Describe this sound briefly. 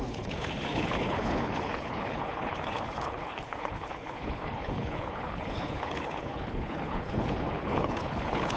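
Wind noise on a bike-mounted camera microphone over the rumble and rattle of a mountain bike riding fast down a loose gravel and dirt track.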